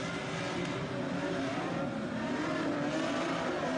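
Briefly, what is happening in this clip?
Several dirt-track speedway sedans racing together, engines at high revs, the pitch rising and falling as the pack sweeps past.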